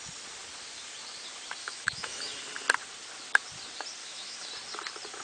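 Outdoor ambience: scattered sharp clicks and taps, irregular and a fraction of a second apart, with faint bird calls in the background.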